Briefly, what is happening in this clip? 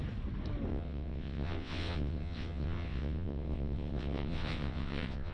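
Steady wind buffeting the microphone, with sea water washing around a small fishing boat.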